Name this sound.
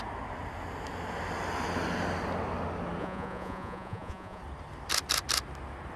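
camera shutter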